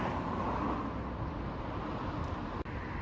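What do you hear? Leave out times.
Outdoor road traffic noise: a steady rumble.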